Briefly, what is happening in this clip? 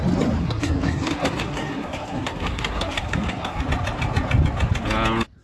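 A few sharp metallic clinks.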